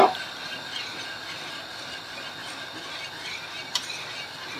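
Wire whisk stirring thickening custard in a steel saucepan: a soft, steady swishing and scraping, with one light tap of metal on metal about four seconds in.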